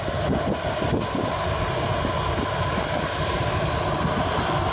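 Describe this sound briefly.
Jet airliner engines running with a steady rushing roar.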